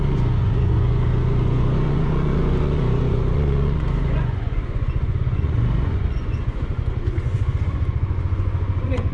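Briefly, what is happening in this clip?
Yamaha Aerox 155 scooter's single-cylinder engine running under way at low road speed, under a heavy, steady low rumble.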